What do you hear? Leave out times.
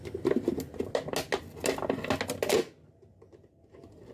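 Clear plastic PET bottle being handled, crinkling and clicking in irregular bursts.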